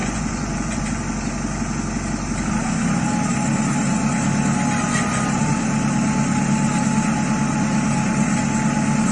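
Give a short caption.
JCB 3DX backhoe loader's diesel engine running steadily.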